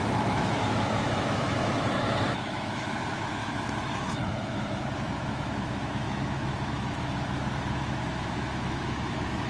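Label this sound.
fire engine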